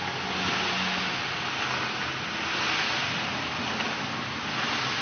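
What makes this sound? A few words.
crowd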